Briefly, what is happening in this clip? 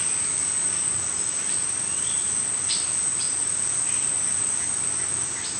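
Amazon rainforest ambience: a steady, high insect drone runs throughout, with brief bird chirps scattered through it.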